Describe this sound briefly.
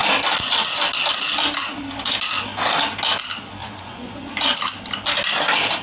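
Coin counting and sorting machine counting a batch of mixed rupee coins: a dense, continuous clatter of coins running through the machine and dropping into the sorting drawers.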